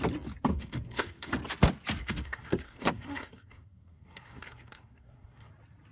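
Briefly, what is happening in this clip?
The metal chain weighting a fishing net rattling and clinking against the boat as the net is hauled aboard.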